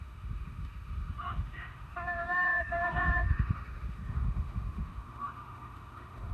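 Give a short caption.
Wind rumbling on the microphone.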